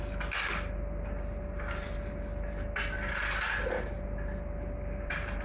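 Small plastic toy monster trucks knocking and clattering on a hard tiled floor as they are pushed and picked up: one sharp knock about half a second in, a cluster of rattling knocks around the middle, and fainter ones near the end, over a steady hum.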